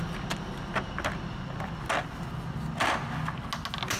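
A red plastic tap and die case being handled: a string of sharp plastic clacks and knocks as its lid is worked, the loudest about three seconds in, with smaller clicks from the metal taps and dies inside.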